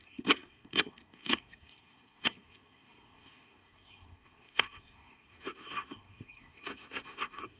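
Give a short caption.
Chef's knife cutting red onion on a wooden board.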